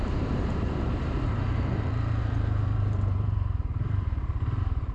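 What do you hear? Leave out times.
Honda CB Twister 250F motorcycle's single-cylinder engine running under way while riding.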